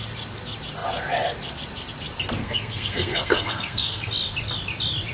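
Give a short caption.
Wild songbirds chirping.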